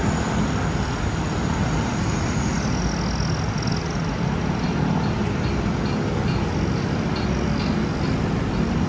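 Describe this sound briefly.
Steady hum of city road traffic, engines and tyres on a multi-lane street.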